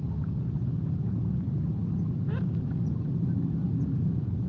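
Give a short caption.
Steady low outdoor rumble, like distant traffic or wind on the microphone.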